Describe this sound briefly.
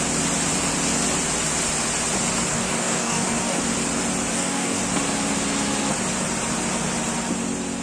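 Motorboat engine running steadily under way, a low hum under a constant rushing noise of water and air.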